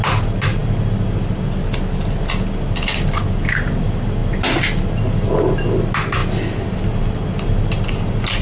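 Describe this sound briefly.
Hen's eggs being cracked by hand into a bowl.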